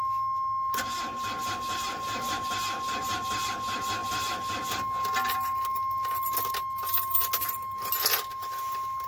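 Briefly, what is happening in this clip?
Motorhome engine cranking on its starter in repeated tries.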